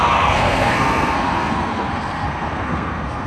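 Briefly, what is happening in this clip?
Road traffic.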